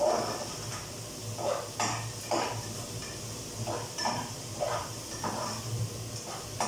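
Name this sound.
stirring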